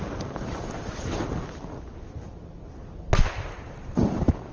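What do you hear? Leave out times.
Flashbanger firecracker exploding in snow.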